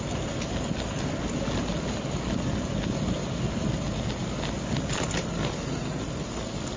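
Wind rumbling on the microphone with road noise while riding a bicycle, and one sharp clack about five seconds in.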